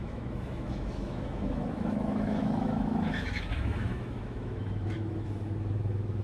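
A motor vehicle engine running, growing louder from about two to four seconds in and then settling back.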